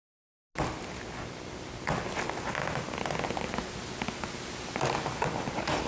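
Stitching thread of a car seat cover's seam snapping as the seam is unpicked by hand, heard as sharp irregular clicks and snaps over a faint hiss. It starts abruptly about a second in.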